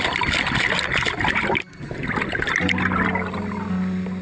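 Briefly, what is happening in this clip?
Scuba diver's exhaled bubbles streaming from the regulator, a crackling gurgle heard through the water, in two long exhalations.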